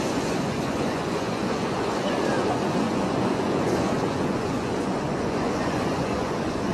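Rough sea surf breaking and washing onto a rocky shore: a steady, loud rush of churning water.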